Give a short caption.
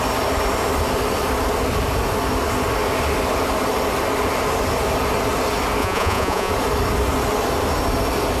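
Aircraft jet turbine running steadily: a constant loud roar with a steady whine over it.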